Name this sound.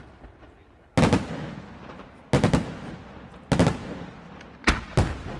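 fireworks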